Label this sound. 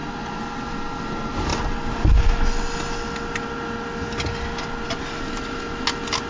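electric motor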